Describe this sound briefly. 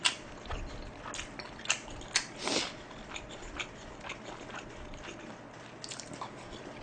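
Close-up mukbang eating sounds.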